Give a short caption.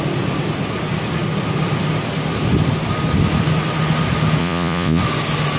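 Diesel-electric locomotive hauling the Argo Semeru express, approaching from a distance: a steady low engine drone with a thin high whine, slowly growing louder.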